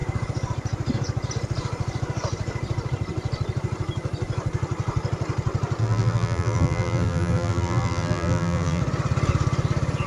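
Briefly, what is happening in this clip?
Motorcycle engine running steadily as the bike rides along a dirt track.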